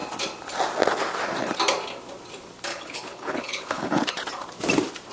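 A blue parrotlet splashing in its bath dish, with irregular patter and small clicks.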